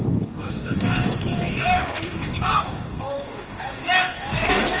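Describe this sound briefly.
Players and onlookers shouting at a dek hockey rink, with sharp knocks of sticks and ball as players scramble in front of the goal.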